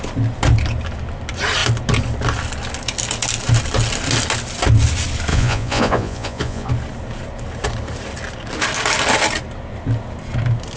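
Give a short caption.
Foil trading-card packs and their torn wrappers being handled and crinkled.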